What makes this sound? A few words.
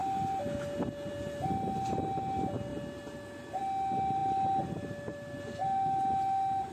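siren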